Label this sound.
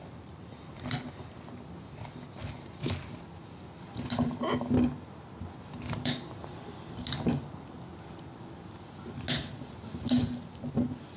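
spoon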